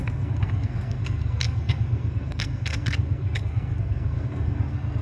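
A steady low hum with scattered short, sharp high chirps and clicks over it.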